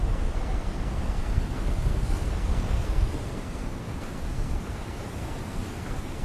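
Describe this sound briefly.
Wind buffeting the camera's microphone: a loud, steady rushing noise with a fluttering low rumble.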